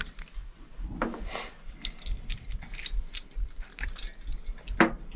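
Light metallic jingling and clinking as a brass Goodman TXV is handled, its coiled capillary tube and sensing bulb rattling against the valve body. It comes as scattered short clicks, with one sharper click about five seconds in.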